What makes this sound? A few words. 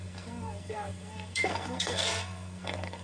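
spatula stirring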